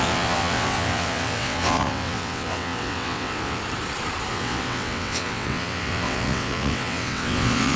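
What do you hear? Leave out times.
Heavy diesel fire-truck engines running.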